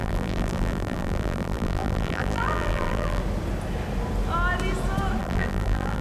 brüsseler platz - snow
-5°C, snowing
Köln, Deutschland